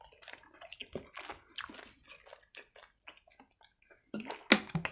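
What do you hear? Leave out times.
Close-miked chewing of sugar-coated sour gummy candy, soft sticky mouth clicks.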